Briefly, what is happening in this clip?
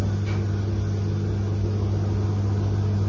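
A steady low electrical hum with a faint hiss underneath, unchanging throughout.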